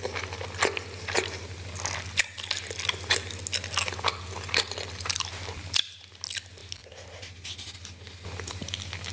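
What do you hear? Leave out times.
Close-miked eating sounds of a woman eating rice and side dishes with her hands.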